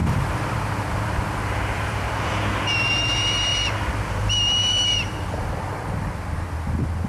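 Juvenile red-tailed hawk calling: two long, high, steady whistles, the second shorter, about a second and a half apart.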